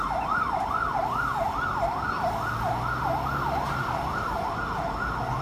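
Fire engine siren sounding a fast rising-and-falling wail, a little over two sweeps a second, steady throughout.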